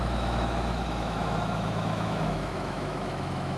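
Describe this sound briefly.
Mitsubishi Fuso Aero Midi KK-MJ27HL bus's diesel engine pulling away from a stop and accelerating.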